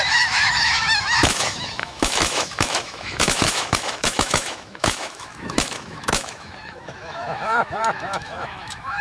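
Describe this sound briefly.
A large flock of snow geese calling overhead, a dense chorus of overlapping honks.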